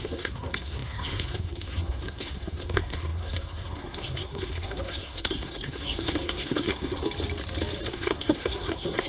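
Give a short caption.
Ducklings pecking seed and pattering in a metal basin: a steady scatter of light taps and clicks.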